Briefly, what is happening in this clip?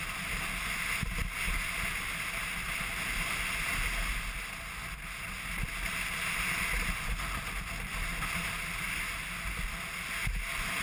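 Wind rushing over a helmet camera's microphone, mixed with the steady hiss and scrape of a snowboard riding fast over packed snow. A few sharp knocks break through along the way.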